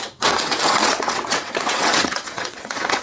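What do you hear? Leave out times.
Packaging crinkling and rustling on and off, with irregular crackles, as a parcel is unpacked by hand.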